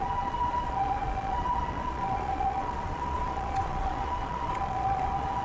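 Emergency-vehicle siren alternating between two pitches in a hi-lo pattern, each tone held for about half a second, the two-tone call of a Japanese ambulance. A low traffic rumble runs beneath it.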